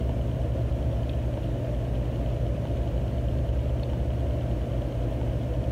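Steady low mechanical hum that runs on without change.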